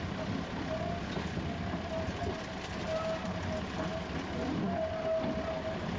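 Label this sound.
locomotive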